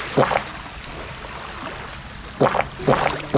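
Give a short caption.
A man swallowing a soft drink in gulps from a small glass bottle.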